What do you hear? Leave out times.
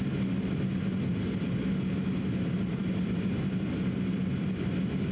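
Boeing 737-800 in flight heard from inside the passenger cabin: its CFM56 turbofan engines and airflow make a steady drone with a strong low hum.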